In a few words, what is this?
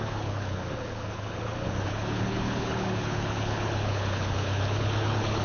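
van engine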